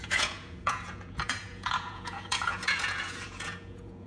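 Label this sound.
spoon stirring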